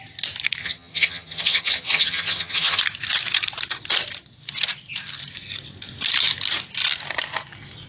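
Plastic shrink-wrap on a pack of batteries crinkling and tearing as it is pulled open, in quick irregular crackles that stop shortly before the end.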